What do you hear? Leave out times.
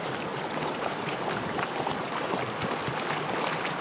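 Fast river water, running high with runoff, rushing over rocks in a steady, even rush.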